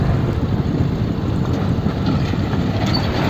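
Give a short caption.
Motorcycle running at low speed over a rough dirt road.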